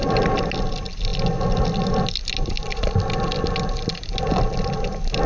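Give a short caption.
Muffled underwater noise picked up by an action camera sealed in a waterproof housing.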